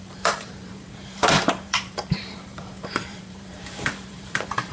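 Empty clear plastic tomato clamshell container being handled by a toddler: a few sharp plastic clicks and taps, the loudest about one and a half seconds in, with smaller clicks after it.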